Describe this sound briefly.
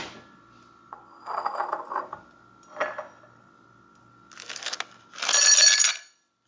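Kitchen-counter clinks and knocks of ceramic cups, a spoon and glass while an iced drink is made.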